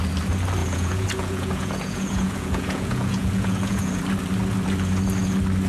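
A steady low motor hum that grows louder toward the end, with a short high chirp about once a second and scattered light clicks.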